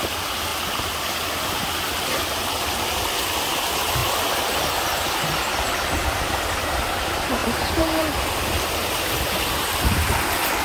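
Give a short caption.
Small mountain stream rushing and splashing over rocks, its sound growing steadily louder as it is approached.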